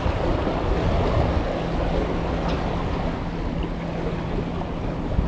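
Wind buffeting the microphone over the steady wash of sea water, with a faint steady low hum underneath.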